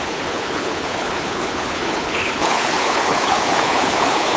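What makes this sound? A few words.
river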